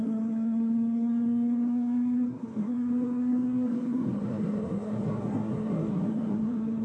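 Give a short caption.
Renault Clio 182's 2.0-litre four-cylinder engine, with a home-made cone-filter induction kit, heard from inside the cabin under load.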